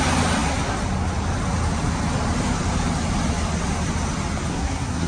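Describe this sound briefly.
Cummins 855 Big Cam inline-six diesel of a 1983 Crown tandem-axle bus running steadily under way, heard from the driver's seat with road and tyre noise.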